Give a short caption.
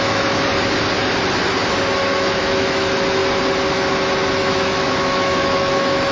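Ship's engine-room machinery running.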